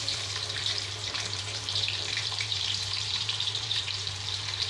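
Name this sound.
frying onions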